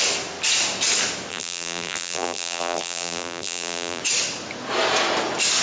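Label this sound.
spray can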